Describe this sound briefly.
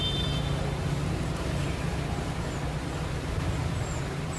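Outdoor ambience with a steady low rumble of distant road traffic.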